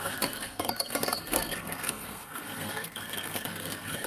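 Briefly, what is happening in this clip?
Dense, rapid clicking and clattering, like a mechanism or small hard objects, over a faint steady low hum.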